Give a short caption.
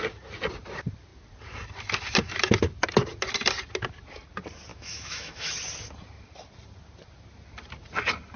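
Scattered clicks, knocks and rustling as a car's rubber door seal is pressed back on by hand and a plastic trim piece at the corner of the dashboard is clipped into place.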